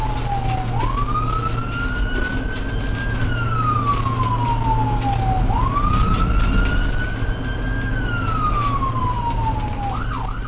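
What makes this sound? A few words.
siren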